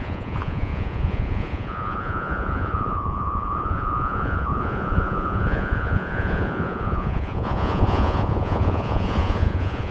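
Wind rushing over the microphone of a camera on a tandem paraglider in flight, a loud steady buffeting. From about one and a half seconds in, a wavering high tone sounds over it for about five seconds and then stops.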